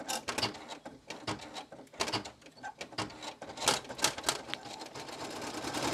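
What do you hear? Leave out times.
Brother PE800 single-needle embroidery machine stitching out a patch.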